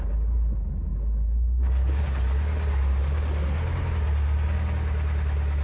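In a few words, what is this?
vehicle engine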